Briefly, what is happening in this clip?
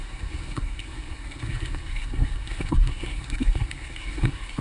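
Mountain bike rolling fast down a dirt trail: a steady rumble of tyres on dirt and wind on the microphone, broken by several louder bursts of rattling and clatter as the bike goes over rough ground.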